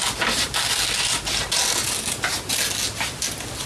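Scissors cutting through paper: a run of faint, irregular snips as circles are cut from a sheet.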